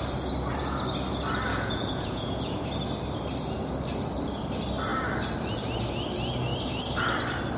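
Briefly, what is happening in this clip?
Several wild songbirds singing over one another in a busy spring chorus.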